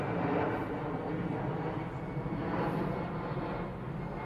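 Steady drone of distant engine noise, even throughout, with no sharp sounds standing out.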